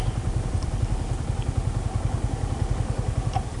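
Motorcycle engine idling with a fast, even low pulse while the bike stands still.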